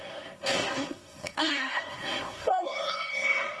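A woman breathing out hard through her mouth in short bursts while curling a resistance band, with a brief voiced grunt near the end. Faint steady tones begin with the grunt.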